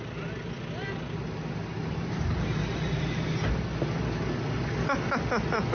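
Tractor and Teagle Tomahawk 9500 bale spreader running with a steady low hum. Near the end, a person laughs in four quick bursts.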